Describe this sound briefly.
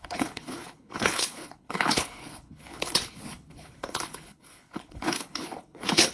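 Hands kneading, stretching and squeezing a thick, clay-like slime.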